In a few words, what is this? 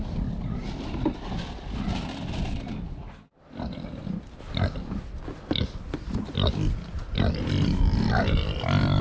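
pig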